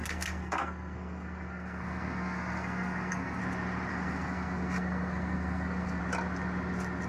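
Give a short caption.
Dump truck's diesel engine running as it backs up.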